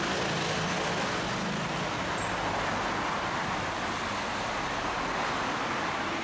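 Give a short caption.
Paris fire brigade vehicles responding with sirens amid traffic noise.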